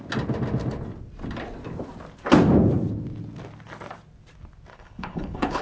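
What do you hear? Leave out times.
Irregular knocks, clanks and thunks from a pickup tailgate and a fold-out aluminium tailgate ladder being handled, swung into place and stepped on.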